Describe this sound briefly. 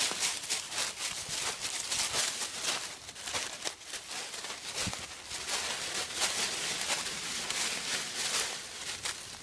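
Dry fallen leaves crunching and rustling underfoot, a dense, steady run of crackles as a person and a small dog walk through thick leaf litter.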